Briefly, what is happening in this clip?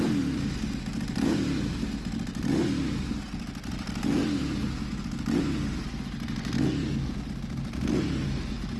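Ducati 1098's L-twin engine running at warm-up idle.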